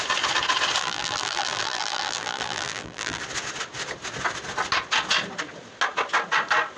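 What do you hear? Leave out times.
Hand carpentry on softwood battens: irregular knocks and clatter of wood against wood and the floor.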